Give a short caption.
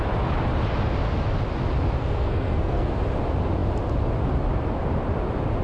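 Wind rumbling on the microphone over surf breaking on the shore.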